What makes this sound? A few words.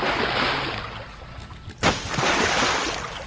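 water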